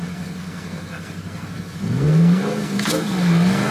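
A 4x4's engine idling steadily, then revving up about two seconds in and wavering under load as a stuck Land Rover Discovery is towed out of deep water. A single sharp crack comes about a second after the revving starts.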